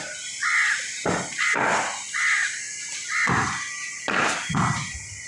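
Cricket ball knocking sharply off a bat and bouncing on a concrete rooftop, about half a dozen knocks, with a few short bird calls between them.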